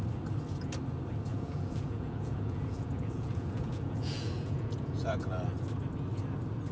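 Steady low road and engine rumble heard inside the cabin of a car driving at highway speed.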